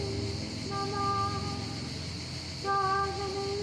Saintes-Maries-de-la-Mer, Frankreich - Château d'Avignon en Camargue - Sound art work by Emma Dusong, 'Le domaine des murmures # 1'.
Château d'Avignon en Camargue - Sound art work by Emma Dusong, 'Le domaine des murmures # 1'.
From July, 19th, to Octobre, 19th in 2014, there is a pretty fine sound art exhibiton at the Château d'Avignon en Camargue. Titled 'Le domaine des murmures # 1', several site-specific sound works turn the parc and some of the outbuildings into a pulsating soundscape. Visitors are invited to explore the works of twelve different artists.
In this particular recording, you hear a sound art work by Emma Dusong, the sonic contributions of several unidentified crickets, still the drone of the water pump from the machine hall in the distance, as well as distant traffic and the chatter and laughter of some visitors passing by.
[Hi-MD-recorder Sony MZ-NH900, Beyerdynamic MCE 82]